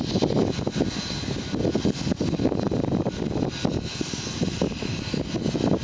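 Heritage wooden passenger carriages rolling past at close range: a steady rumble of steel wheels on the rails with dense, irregular rattling and clatter.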